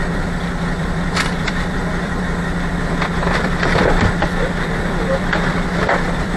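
Lorry's engine idling with a steady low hum, heard from inside the cab, with a few light clicks and knocks, the loudest about four seconds in.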